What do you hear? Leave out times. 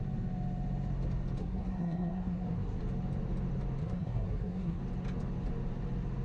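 Kioti compact tractor's diesel engine running steadily, heard from inside the closed cab, with a higher whine above it that comes and goes.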